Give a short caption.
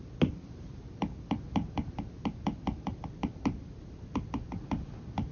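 Apple Pencil tip tapping on an iPad's glass screen during short shading strokes.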